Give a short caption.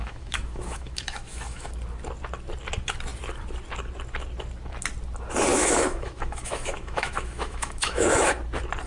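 Close-miked eating of spicy shrimp noodle soup: steady chewing with many small clicks.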